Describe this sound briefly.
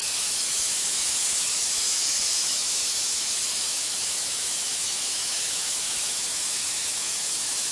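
Pressure-washer lance spraying a high-pressure water jet against a boat's hull, a steady loud hiss that does not let up, stripping flaking paint from the bottom.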